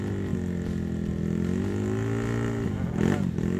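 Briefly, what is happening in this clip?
Trail motorcycle engine revving up and falling back over and over, with clattering knocks, as the bike struggles through deep mud on a climb.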